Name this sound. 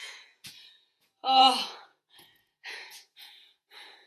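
breathing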